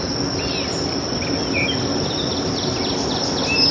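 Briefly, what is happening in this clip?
A steady high-pitched insect drone runs throughout, with a few scattered bird chirps.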